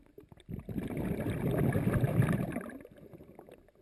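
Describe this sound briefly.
Muffled underwater sound through a sealed GoPro housing.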